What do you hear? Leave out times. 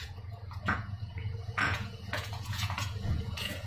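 Metal spoon scraping and clinking against a stainless steel pan while stirring grated coconut into sticky jaggery syrup: a string of light clinks and scrapes.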